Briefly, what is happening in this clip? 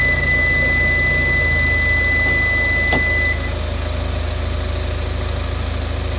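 Car engine idling steadily.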